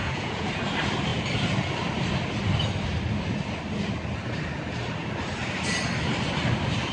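Double-stack intermodal well cars of a Norfolk Southern freight train rolling past, a steady rumble of steel wheels on the rails.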